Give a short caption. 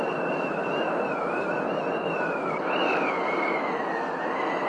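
Steady rush of a heavy rainstorm, with a high whistling tone wavering slowly up and down in pitch over it.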